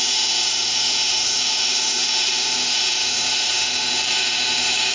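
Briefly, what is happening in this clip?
AC TIG welding arc on aluminum: a steady electric buzz with a hiss over it.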